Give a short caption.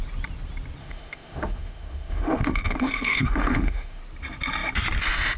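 Handling noise from a freshly caught pike: scattered small clicks.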